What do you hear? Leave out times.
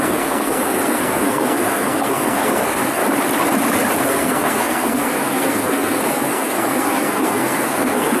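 River water rushing steadily, an even flowing noise without pauses.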